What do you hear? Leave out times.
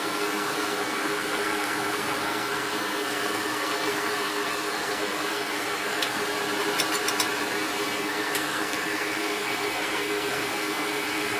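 Steady whirr of an electric blower at a soldering bench while a blown MOSFET is desoldered from a graphics card's power stage, with a few faint clicks of tools on the board.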